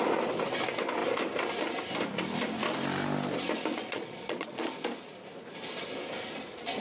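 Roasted chestnuts clattering and clicking against metal as they are scooped from a drum roaster with a wire-mesh strainer, over the steady mechanical running of the roaster. The clatter eases off about five and a half seconds in.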